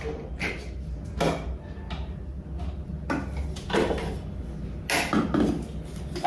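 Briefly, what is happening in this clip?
Handling knocks and clanks of a stainless-steel mixer-grinder jar: the lid is taken off and the jar is lifted off the motor base, a handful of short, sharp knocks.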